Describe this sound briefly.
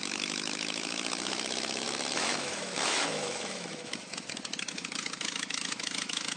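Newly built, broken-in VW 1835 cc air-cooled flat-four with dual 40 carburetors idling steadily.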